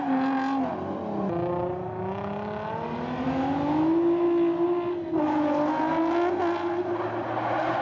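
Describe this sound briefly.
Nissan 350Z drift car's engine revving hard and held high, with tyres screeching as it slides. The revs fall away and climb back several times as the throttle is lifted and reapplied.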